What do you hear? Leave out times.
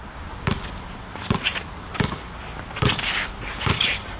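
Basketball dribbled on a hard court.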